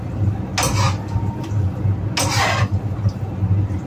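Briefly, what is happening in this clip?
Spatula scraping and tossing noodles against a wok during stir-frying.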